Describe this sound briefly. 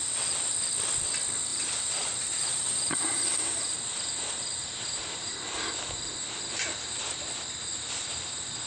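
Outdoor insect chorus of crickets and similar insects chirring.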